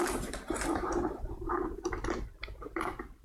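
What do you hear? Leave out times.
Test leads being handled and plugged into a handheld LCR meter.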